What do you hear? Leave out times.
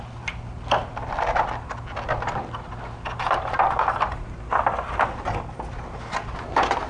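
Plastic grille parts of a 2018 Toyota 4Runner being unclipped by hand: irregular scraping and rattling of hard plastic.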